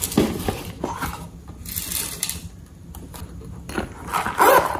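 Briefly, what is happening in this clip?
Hands squeezing and handling soft plastic piping bottles of clay: irregular crinkling, creaking and clicking plastic noises, coming and going in short bursts.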